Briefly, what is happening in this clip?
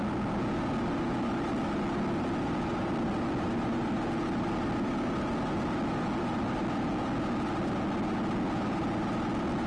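1960 AJS 650 parallel-twin motorcycle engine running steadily and loudly, its pitch holding nearly constant.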